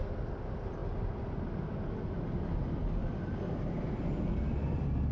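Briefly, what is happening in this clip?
City street traffic: the steady noise of car, truck and bus engines and tyres on the avenue.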